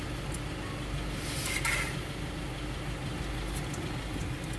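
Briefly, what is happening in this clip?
Toyota Innova's engine idling, a steady low rumble heard inside the cabin, with a few faint clicks over it.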